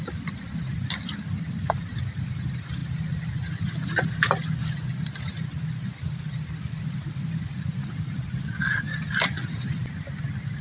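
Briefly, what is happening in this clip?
Steady high-pitched drone of insects in tropical forest.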